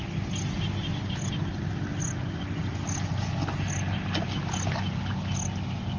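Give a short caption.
Steady low engine-like drone.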